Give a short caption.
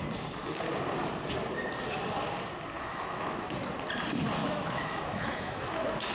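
Table tennis multi-ball drill: quick clicks of balls being struck by paddles and bouncing on the table, over voices in a large hall.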